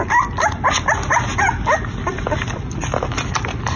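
Young bottle-fed puppy squeaking and whimpering in rapid, short, high cries that bend up and down in pitch, thick in the first two seconds and thinning out after. A couple of sharp clicks come near the end.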